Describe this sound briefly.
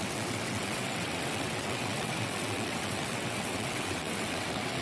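Waterfall cascading over boulders close by: a steady rush of white water.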